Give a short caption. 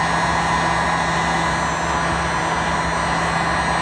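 Heat gun running steadily on its low setting: a constant rush of blown air with a steady hum under it. It is heating a MacBook Pro's AMD graphics chip to reflow the solder beneath it.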